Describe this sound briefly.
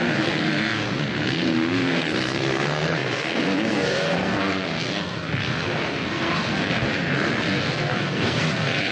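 Motocross bikes racing on a sand track, several engines revving up and down together.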